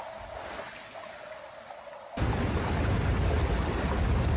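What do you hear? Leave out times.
Rushing water of a waterfall stream, a steady rush that changes in tone at several points.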